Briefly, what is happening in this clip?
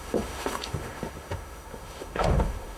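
Car door being handled: a few light clicks and knocks.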